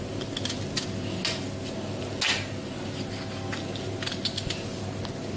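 Knife cutting the pithy core out of raw jackfruit: a few faint, scattered clicks and scrapes, the sharpest about two and a half seconds in.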